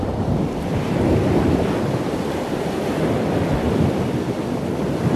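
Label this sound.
surf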